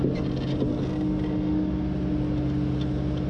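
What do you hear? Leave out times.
Heavy diesel engine of a logging machine running steadily as it moves slowly along a dirt lane, with scattered light knocks and rattles.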